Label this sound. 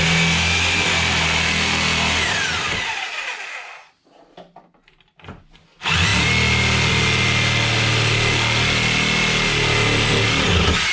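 reciprocating saw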